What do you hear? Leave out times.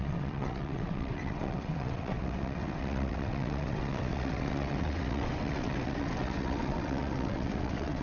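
Passenger coaches rolling past with wheels clicking over the rail joints.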